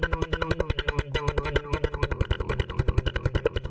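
Human beatboxing: a fast, even buzzing bass pulse with a hummed, shifting tone over it.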